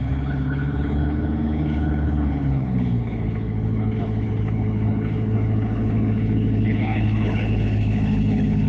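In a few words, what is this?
car engine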